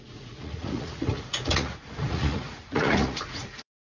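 Laundry being pulled out of the drum of a Hoover Dynamic Next top-loading washing machine: rustling and handling noise with a couple of sharp clicks and knocks from the drum, about one and a half seconds in and again about three seconds in. The sound cuts off suddenly near the end.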